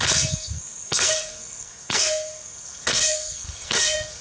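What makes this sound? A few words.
air rifle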